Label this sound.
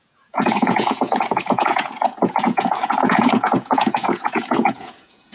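voice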